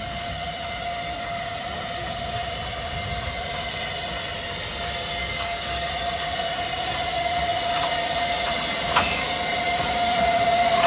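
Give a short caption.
Colliery steam tank locomotive No. 29, an 0-6-2T, drifting slowly into a station at the head of its coaches. It hisses with a steady high tone over it and grows louder as it draws near.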